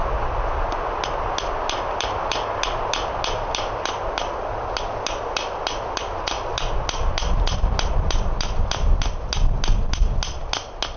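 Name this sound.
hammer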